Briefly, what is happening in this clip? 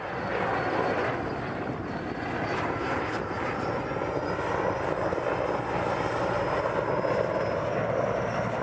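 Sikorsky S-64 Skycrane heavy-lift helicopter flying past low, with the steady beat of its six-blade main rotor and a thin high whine from its twin turbine engines. The whine dips and rises slowly in pitch, and the sound grows louder as the helicopter comes closer.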